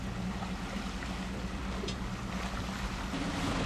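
Outboard motor running steadily at trolling speed, a low even drone over the rush of the boat's wake and wind. It gets louder near the end.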